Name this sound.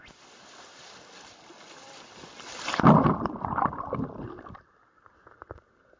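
waterslide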